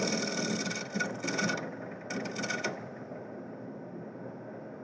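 A turning tool cutting a spinning walnut blank on a wood lathe, a scraping hiss that comes in bursts over the first three seconds. After that only the lathe is heard, running quietly.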